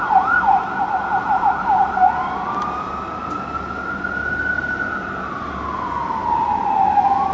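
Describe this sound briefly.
2007 Spartan Gladiator/Smeal fire engine's siren, heard from high above the street.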